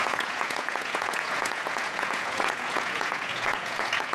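Spectators' scattered applause between points in a table tennis match, made of irregular separate claps, a few a second.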